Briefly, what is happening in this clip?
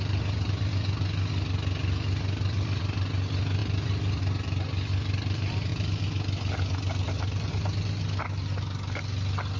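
Outrigger boat's engine running steadily under way, a low pulsing drone, over wind and water rushing and splashing against the hull.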